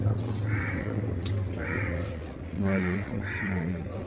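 Crows cawing four times, short harsh calls over a steady low hum, with a single metallic clink of a steel ladle against the cooking pot about one and a half seconds in.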